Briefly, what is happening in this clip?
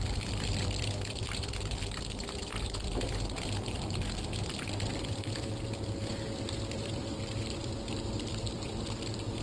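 Rule bilge pump running in a flooded Hobie Outback kayak hull, humming steadily while it pumps water out through the side outlet, the jet splashing down beside the hull.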